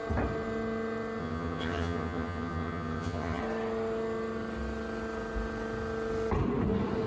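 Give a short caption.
Hydraulic scrap-metal baler running: a steady humming whine from its hydraulic pump as the lid closes down over a load of metal shavings, with several sharp metal clanks.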